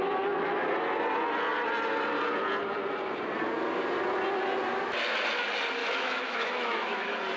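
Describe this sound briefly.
Racing motorcycle engines running hard, several at once, their pitches overlapping and rising and falling as they rev and shift through the gears.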